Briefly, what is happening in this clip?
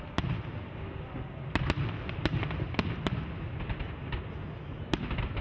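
Aerial fireworks display: shells bursting in a dozen or so sharp bangs and pops at irregular intervals, over steady low background noise.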